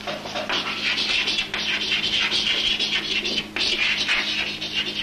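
Chalk scratching on a blackboard as a word is handwritten in cursive, a run of quick strokes with short pauses between letters.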